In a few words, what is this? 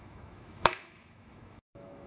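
baseball bat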